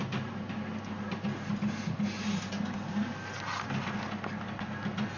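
Stepper motor of a 3D-printed, belt-driven ventilator running, a steady low whir that wavers in pitch and level, with a few short clicks over it.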